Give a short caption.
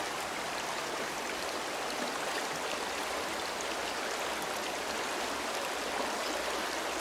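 Shallow mountain river running, a steady rush of current over stones, with a few faint ticks scattered through it.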